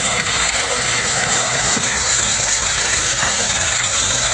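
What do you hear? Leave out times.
A steel Ford Ranger hood loaded with a big-block 440 engine being dragged by a chain over dirt and gravel: a continuous loud scraping, with a vehicle engine running low underneath.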